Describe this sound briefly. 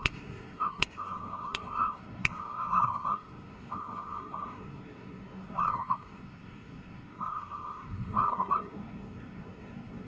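Zebra dove (perkutut) singing in its cage: phrase after phrase of short, quick cooing notes.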